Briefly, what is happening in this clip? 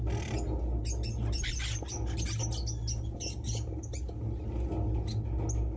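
A flock of small aviary birds (budgerigars, lovebirds and finches) chirping and chattering without pause.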